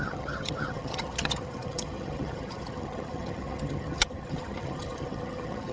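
Wind and water around a bass boat with a steady hum. A few faint quick chirps near the start, then light clicks from a lip-grip fish scale being handled, the sharpest about four seconds in.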